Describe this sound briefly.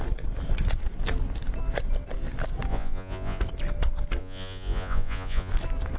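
Close-miked biting and chewing of a re-toasted flaky pastry topped with chestnut cream. The crisp layers give many quick, irregular crackles and crunches.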